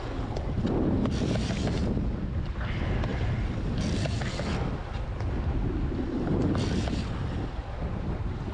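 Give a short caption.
Strong wind buffeting the microphone over rough open sea.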